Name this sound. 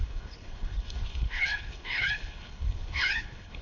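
bird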